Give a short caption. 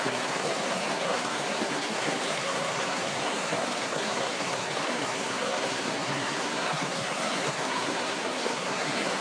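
Shallow, rocky mountain stream running over stones, a steady rush of water.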